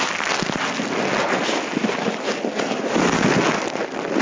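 Heavy handling noise on the recording device's microphone: a dense crackling rustle with many knocks and clicks as the covered phone or camera is rubbed and moved about, loudest a little past halfway.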